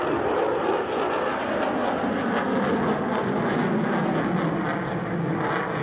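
Jet engine noise from a fighter jet flying overhead: a loud, steady rush that grows heavier in the low end about two seconds in.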